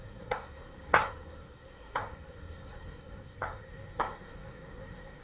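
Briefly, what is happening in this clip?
Chalk writing on a chalkboard: about a dozen sharp, short taps at irregular intervals as the chalk strikes the board, over a low steady hum.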